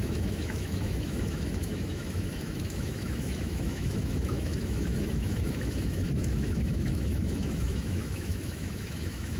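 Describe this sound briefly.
Steady rain falling.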